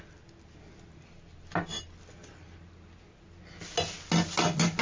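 Sharp knocks and clicks of a kitchen knife and mushrooms on a chopping board as shiitake stems are removed. A single knock comes about two seconds in, then a quick cluster of knocks near the end.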